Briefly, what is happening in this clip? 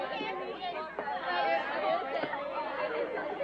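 Indistinct background chatter of many voices, children's among them, with no one voice standing out.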